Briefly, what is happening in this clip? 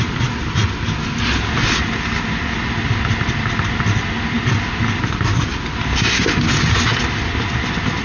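Pen writing on paper in a workbook, a run of short scratching strokes.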